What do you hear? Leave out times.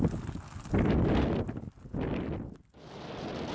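Škoda Fabia slalom car's engine revving hard, its pitch rising and falling with throttle lifts and gear changes as it is thrown through the cones.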